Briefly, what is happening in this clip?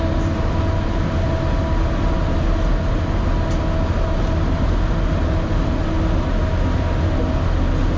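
Walt Disney World monorail running along its beam, heard from inside the car.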